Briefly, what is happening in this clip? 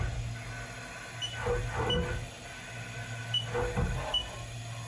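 Haas CNC mill control: short high beeps from keys being pressed while the bore-probing cycle is set up, over the machine's steady low hum.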